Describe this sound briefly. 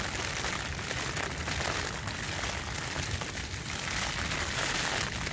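Wind and rain beating on a small Vango tent's fabric, heard from inside the tent.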